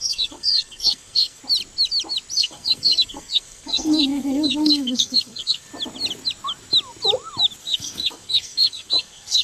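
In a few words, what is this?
chick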